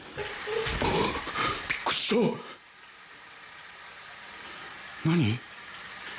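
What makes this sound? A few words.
voice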